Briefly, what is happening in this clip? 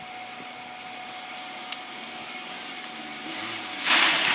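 Peugeot 205 rally car accelerating hard on a loose gravel and mud track, its engine rising in pitch through several gear changes.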